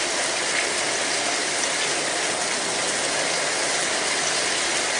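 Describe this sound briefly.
Kinetic sand being crumbled and squeezed by hand and cut with a metal star-shaped cutter: a steady, dense gritty crackle without a break.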